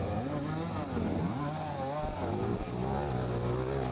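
Dirt bike engines revving, several at once, their pitch rising and falling unevenly.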